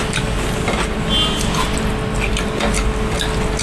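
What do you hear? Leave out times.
Close-up eating sounds by hand: scattered small clicks and smacks from chewing and from fingers mashing tomato and mixing soaked rice, at irregular times, over a faint steady hum.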